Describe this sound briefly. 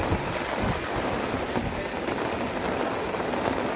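Heavy rain pouring steadily in strong wind.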